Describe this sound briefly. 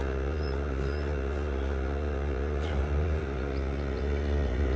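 A chick inside a pipped egg peeping faintly, a few short high chirps, over a steady hum. The peeping is the sign that the chick is about to hatch.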